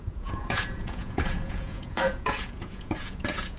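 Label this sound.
spoon and bowl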